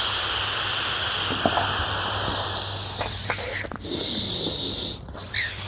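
Air blown hard by mouth into the valve of an inflatable tube lantern, a steady hissing rush of breath. It breaks off about three and a half seconds in and starts again with a second, shorter breath to fill the tube.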